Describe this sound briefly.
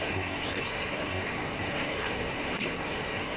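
A hand tool chopping into a tree stump and its roots: about a dozen sharp, single blows at uneven intervals.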